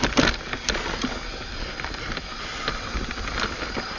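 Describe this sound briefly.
Commencal Meta full-suspension mountain bike riding down a dirt singletrack: tyres rolling on dirt, with frequent knocks and rattles from the bike over bumps and roots.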